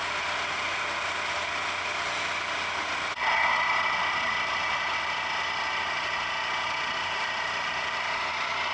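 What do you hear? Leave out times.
Buffing wheel on a motor-driven shaft running steadily while a knife is polished against it, with a rubbing hiss.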